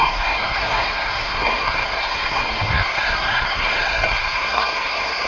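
Chickens and a rooster calling in short, scattered notes over a steady high whine.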